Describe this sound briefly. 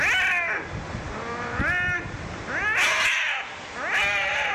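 Cats yowling in a fight.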